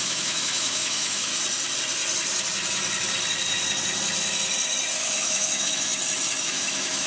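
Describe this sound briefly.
Homemade bandsaw with wheels made from old car hubs running steadily, its motor giving a steady whine.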